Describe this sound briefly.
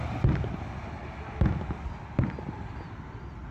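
Aerial firework shells bursting.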